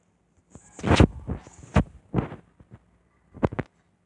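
A handful of dull thumps close to the microphone, about five in all: the loudest about a second in, then two in quick succession near the end.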